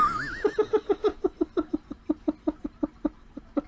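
A rapid snickering laugh, about five or six short "heh" pulses a second, opening with a brief wavering high squeal.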